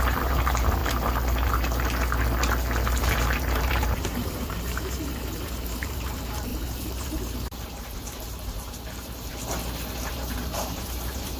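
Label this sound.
simmering stew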